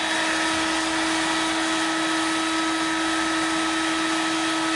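Router in a router table running steadily with a constant high whine, easing the edges of a quarter-sawn white oak tabletop with a 1/8-inch radius bit.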